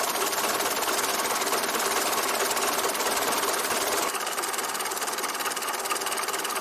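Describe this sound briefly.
1904 Panhard et Levassor's 3800cc four-cylinder engine running steadily at a standstill, heard close up in the engine bay. Its loudness steps up and down a few times.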